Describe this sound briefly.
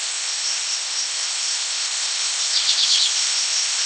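Insects calling.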